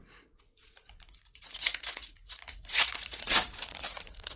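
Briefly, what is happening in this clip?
Foil wrapper of a Bowman Chrome trading-card pack being torn open and crinkled by hand.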